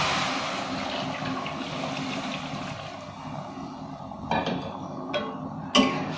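Water poured into a pot of hot, oily spice paste, hissing and sizzling loudly at first and dying down over about three seconds. Then three sharp clicks of a metal spatula against the aluminium pot.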